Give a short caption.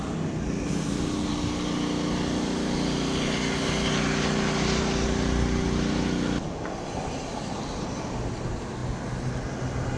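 City street traffic: vehicle engines running.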